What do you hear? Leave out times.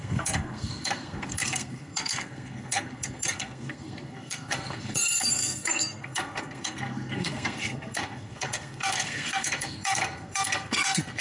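Motorcycle drive chain clicking over its 45-tooth rear sprocket as the freshly adjusted rear wheel is turned by hand.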